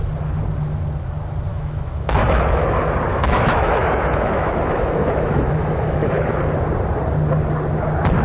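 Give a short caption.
1944 battlefield field recording of artillery and machine-gun fire: rolling gunfire and explosions that swell up suddenly a few times.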